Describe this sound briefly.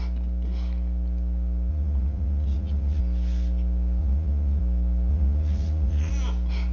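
Steady low electrical hum, with soft crunching and mouth clicks from chewing dry gingerbread a handful of times.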